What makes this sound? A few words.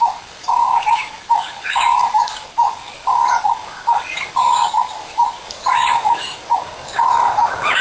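bird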